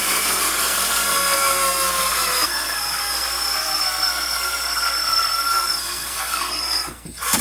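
Cordless drill running steadily as a twist bit bores through thin aluminium sheet into a wooden block beneath. The motor's whine sags a little near the end and stops about six and a half seconds in, followed by one short burst.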